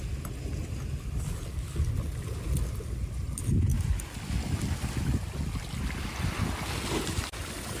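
Wind buffeting the phone's microphone in uneven gusts, the strongest about three and a half seconds in, over small waves washing on a stony shore that grow more audible in the second half.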